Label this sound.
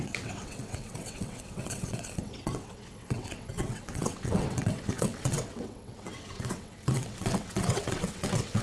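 whisk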